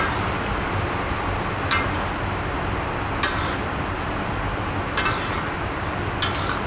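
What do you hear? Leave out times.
A spatula knocking and scraping against a metal wok while stirring a coconut-milk curry: about a dozen sharp, irregular clicks, over a steady hiss of rain.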